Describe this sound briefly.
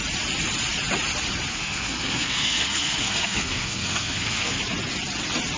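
Automatic carton packaging machinery running with a steady hiss-like mechanical noise, broken by a few sharp clicks from its mechanisms.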